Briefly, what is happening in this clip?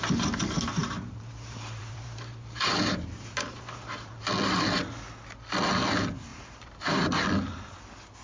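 A round file rasping across the cutters of a Stihl chainsaw chain.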